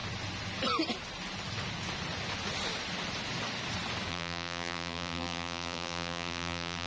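Heavy rain pouring steadily onto a flooded paved road, a constant hiss of water. A short voice sound cuts in about half a second in.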